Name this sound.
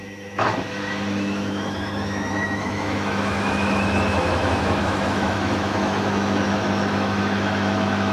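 washing machine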